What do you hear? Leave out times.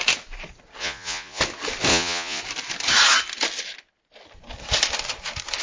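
Brown masking paper crinkling and blue masking tape ripping off the roll as a 3M hand masker dispenses taped paper that is wrapped around a cabinet drawer box, in irregular bursts of rustling and tearing.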